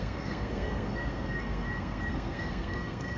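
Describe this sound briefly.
Insect-like chirping from the show's soundtrack.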